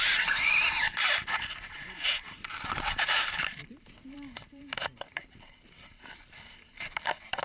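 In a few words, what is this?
paraglider landing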